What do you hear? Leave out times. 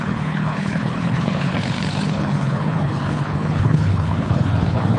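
Small racing kart engines running on track, several together, their pitch rising and falling as the karts accelerate and back off.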